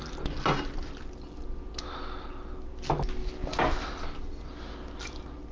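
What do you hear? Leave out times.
Serving spoon scooping shrimp and orzo out of an enameled pot and dropping it onto plates: soft wet squishes with a few sharp clinks of the spoon against the pot and plates.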